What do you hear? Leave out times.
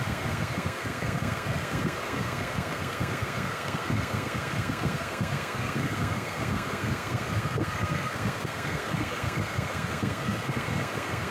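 A fan running: a steady whir of air, with a low, uneven rumble beneath it.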